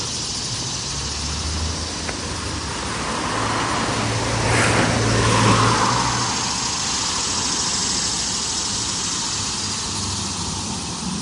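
Annual cicadas buzzing in a steady, high, continuous chorus, with a car passing on the street, loudest about five to six seconds in.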